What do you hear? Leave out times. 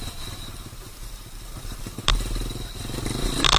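A motorcycle running low and rough under irregular knocks.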